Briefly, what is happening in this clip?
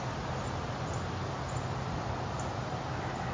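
Steady outdoor background noise: an even hiss over a low hum.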